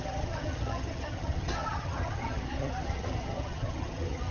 Jezycki Market, Poznan - market fan
recored at a vegetable market located in the heart od Jezyce district. vendors offering their goods, packing items. rumor of customers moving around, asking about prices and availability of produce. traffic from streets around the market. clearly audible rattle and hum is coming from a nearby fan attached to the stall in order to move air under thick stall roofing. (roland r-07)